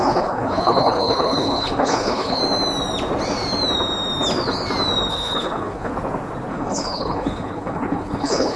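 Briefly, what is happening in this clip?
Birds chirping.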